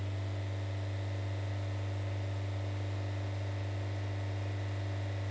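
Car engine held at raised revs with the throttle open, a steady even drone, dropping back toward idle near the end. It is running lean on a deliberately induced vacuum leak through the opened purge valve, and the higher RPM brings the fuel trim down.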